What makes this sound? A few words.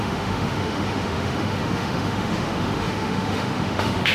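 snooker balls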